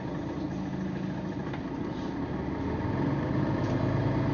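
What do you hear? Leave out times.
Mercedes-Benz Citaro G C2 articulated bus engine idling steadily.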